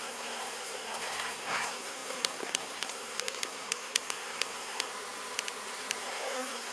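A mass of honey bees buzzing steadily, with about fifteen sharp ticks between about two and six seconds in.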